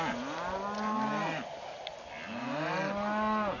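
A calf bawling while it is restrained in a calf cradle for castration. Two long calls, each rising then falling in pitch, follow the tail end of an earlier one.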